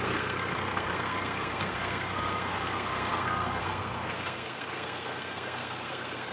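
Diesel tractor engine running steadily, easing slightly in level about four seconds in.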